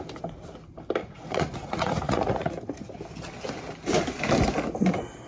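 Rustling of a paper takeout bag, with scattered clicks and knocks as food containers are handled.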